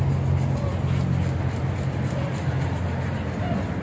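A steady, low engine rumble, like a motor vehicle running nearby, easing off somewhat in the second half, with faint voices in the background.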